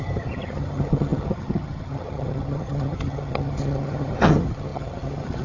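Steady low rumble with a few light knocks, then one short heavy thump about four and a half seconds in, typical of a car door on the Nissan Bluebird Sylphy being shut.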